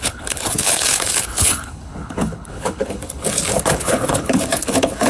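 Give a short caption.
Crackling, crunching and tearing as a rusted-out sill, patched with filler and fibreglass, is broken and picked away by hand. It comes in two spells.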